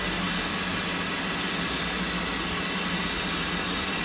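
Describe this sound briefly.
Ivatt Class 2MT steam locomotive standing, with a steady hiss of escaping steam.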